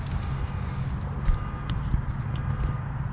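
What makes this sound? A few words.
golf club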